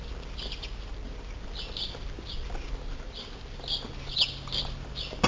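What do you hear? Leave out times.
Small birds chirping: quick, high, repeated chirps coming in clusters throughout, over a low steady rumble.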